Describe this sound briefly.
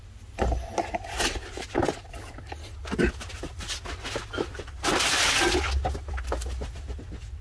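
Kindling catching fire in a closed wood-burning stove, with faint, scattered crackles and pops.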